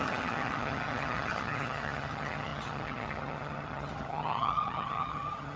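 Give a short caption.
Fire engine driving past.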